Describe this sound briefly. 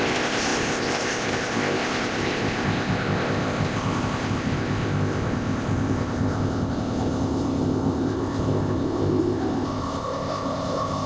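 Belt-driven wheat thresher running steadily as straw is fed in, together with the Fiat 480 tractor's diesel engine driving it under load. A constant, even mechanical din with no pauses.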